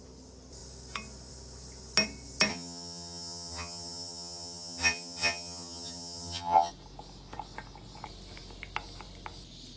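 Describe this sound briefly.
A chef's knife slicing cucumber on a cutting board.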